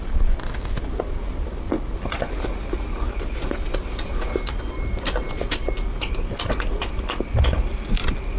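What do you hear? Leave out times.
Close-miked chewing of a fried dough twist: an irregular run of crisp crunches and wet mouth clicks, a few of them sharper and louder than the rest.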